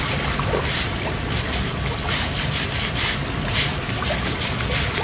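Water running from a hose through a scrub brush onto wet rock, with the brush scrubbing in irregular strokes.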